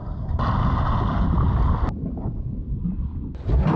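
Wind buffeting the microphone on a boat at sea, a steady low rumble, with a patch of hiss that starts and stops abruptly in the first half and a louder gust or bump near the end.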